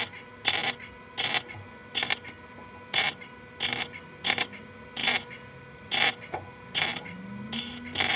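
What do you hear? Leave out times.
Welder laying a long series of short tack welds around a sheet-metal patch in a car's floor pan.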